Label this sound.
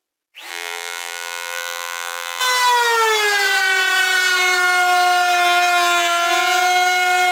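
router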